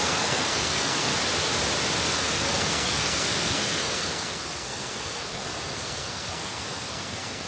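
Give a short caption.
Nabegataki waterfall's falling water rushing in a steady, even wash of noise.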